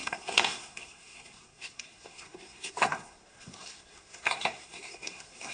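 Scattered clicks and light clatter of metal and plastic parts as hands move a wiring harness and hoses about in an engine bay, with louder knocks about half a second in, around the middle and about four and a half seconds in.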